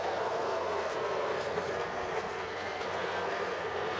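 Steady din of a large indoor crowd of spectators, a dense mass of voices and noise with no single voice standing out.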